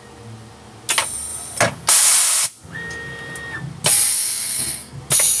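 Tormach automatic tool changer on a PCNC 440 mill loading a tool: sharp clicks and loud bursts of hissing air, about four in all, with a short steady whine between the bursts.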